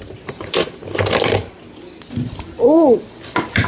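Rustling and clicking of small plastic toys and packaging being handled, with a louder burst of rustling in the first half and a few sharp clicks near the end. About three seconds in, a child's short hum rises and falls in pitch.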